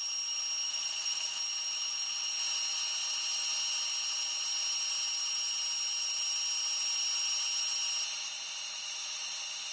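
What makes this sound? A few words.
CNC router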